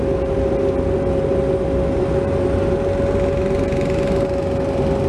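Bobcat 337 mini excavator's diesel engine running steadily under working load as the arm swings and dumps dirt, with a constant high-pitched hum over a low rumble, heard from inside the cab.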